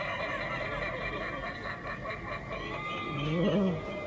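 Steady indoor shop hum, and near the end a short voice-like sound whose pitch wavers up and down.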